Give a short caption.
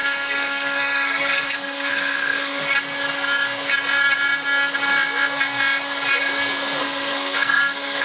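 Joe's 4x4 CNC router running, its spindle spinning an eighth-inch cutter that carves a three-dimensional relief into pine: a steady whine with a hiss of cutting over it, rising and falling slightly as the cutter moves.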